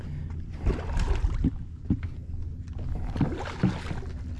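A hooked redfish splashing and thrashing at the surface right beside a boat's hull, water slapping against the hull, in two bouts of sharp splashes: about a second in and again past three seconds.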